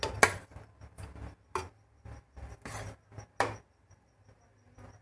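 A steel spoon scraping and knocking against a plate and a metal pot as cooked rice is spooned in: a run of irregular sharp taps among softer scrapes, thinning out about four seconds in.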